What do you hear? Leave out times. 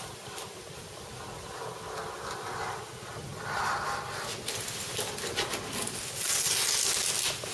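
A sharp knife trimming excess pressure-sensitive laminate sheet: faint, scattered short scraping strokes and light clicks.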